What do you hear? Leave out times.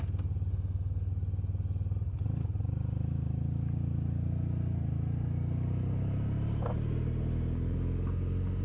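Motorcycle engine running under way.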